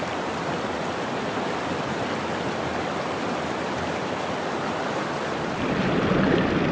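Small rocky trout stream running over stones: a steady rush of flowing water that grows louder about five and a half seconds in.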